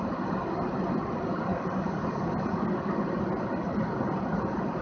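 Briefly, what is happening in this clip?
Steady road and engine noise inside a moving car's cabin.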